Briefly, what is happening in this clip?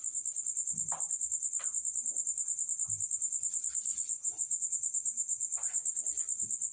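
Crickets trilling in a steady, high-pitched, rapidly pulsing chorus. Faint scattered clicks and rustles come from rabbits feeding at a pellet ring on straw bedding.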